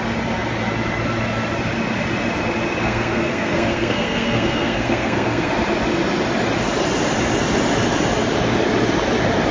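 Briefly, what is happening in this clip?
New York City subway train running through the station.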